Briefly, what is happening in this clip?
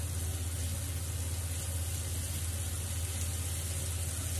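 Flour-dusted persimmon slices sizzling in olive oil in a frying pan over medium heat: a steady frying hiss.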